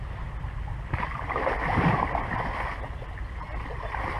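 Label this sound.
water splashing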